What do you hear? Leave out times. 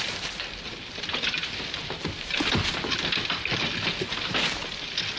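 Footsteps and shuffling of a group of people walking together: dense, irregular scuffs.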